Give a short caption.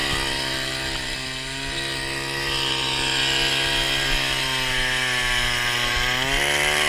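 Gas-powered ice auger's small engine running as it drills a hole through lake ice.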